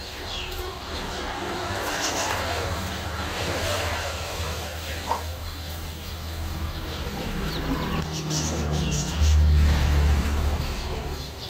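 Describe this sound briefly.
A flock of Indian fantail pigeons cooing low in a pen.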